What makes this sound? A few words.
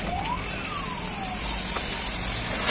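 cutting torch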